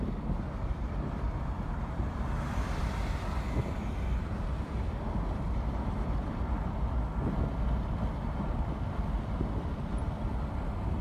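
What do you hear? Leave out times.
Wind rushing over the microphone with road noise from a moving vehicle, loud and steady.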